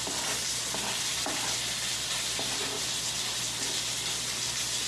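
A few light taps and scrapes of a chef's knife on a wooden cutting board as fresh dill is chopped, over a steady hiss.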